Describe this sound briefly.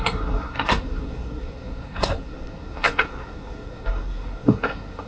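Scattered small clicks of a screwdriver tip seating in the screws on a laptop's aluminium bottom cover as they are checked for tightness.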